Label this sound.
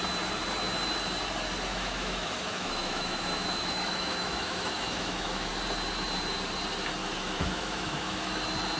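blender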